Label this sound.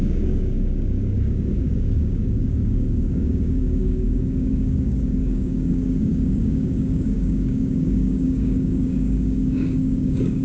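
hum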